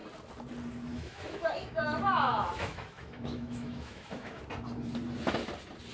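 Refrigerator being shifted by hand on the floor: low rumbling with a few knocks, the sharpest near the end. A short falling call from a voice about two seconds in.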